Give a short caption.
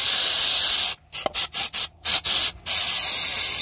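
Aerosol mass airflow sensor cleaner sprayed in repeated bursts into a removed mass airflow sensor. A few short squirts come first.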